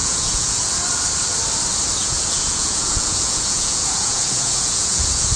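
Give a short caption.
A steady, high-pitched chorus of insects.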